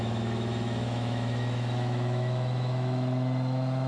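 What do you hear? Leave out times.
Infiniti G35 sedan's 3.5-litre VQ35HR V6, running through a full aftermarket catback exhaust on a chassis dyno.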